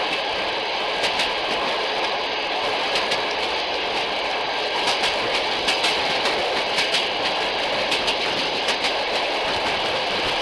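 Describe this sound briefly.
Passenger train hauled by an SM48 diesel locomotive, running steadily, heard from an open side window: a loud, even rush of rolling noise and wind with the locomotive's diesel engine under it, and scattered clicks of the wheels over rail joints.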